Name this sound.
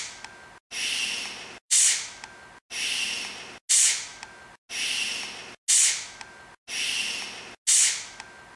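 shushing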